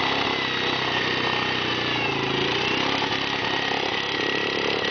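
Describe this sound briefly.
Quad ATV engine running steadily under throttle as the machine is stuck in mud and pushed free, with a high whine over the engine note.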